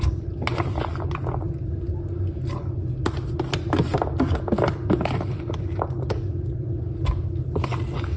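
A metal spoon scraping and knocking against a plastic tub as it scoops pomegranate seeds, and the seeds pattering into a plastic blender cup: a run of soft clicks and scrapes, thickest and loudest around the middle, over a steady low hum.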